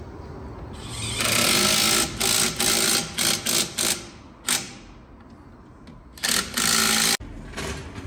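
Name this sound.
impact wrench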